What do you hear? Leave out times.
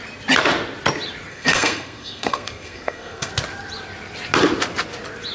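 Hatchet chopping wood on a wooden chopping stump: a string of sharp, irregular blows.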